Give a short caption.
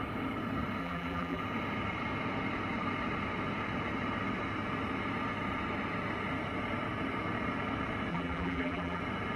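Gas brazing torch burning steadily with a constant hiss against a copper refrigerant pipe at an air-conditioner compressor's stub. The flame is heating the brazed joint to free the pipe from the dead compressor.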